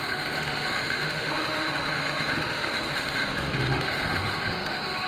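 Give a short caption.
Tarantula 1505 multirotor's motors and propellers buzzing steadily in flight, heard through the onboard keychain camera's microphone, with a small shift in pitch now and then as the throttle changes.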